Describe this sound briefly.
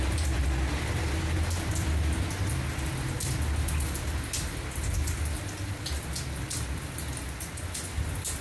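Rain beginning to fall, with scattered single drops ticking sharply on nearby surfaces over a steady patter.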